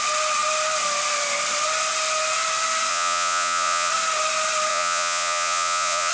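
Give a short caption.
Pneumatic air motor of a split-frame clamshell pipe cutting and beveling machine running steadily while its tool bit cold cuts a 20-inch steel pipe.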